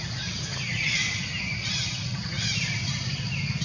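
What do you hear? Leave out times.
Birds calling in forest.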